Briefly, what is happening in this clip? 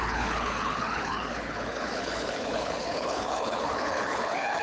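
A silver Audi A4 sedan driving by on the street.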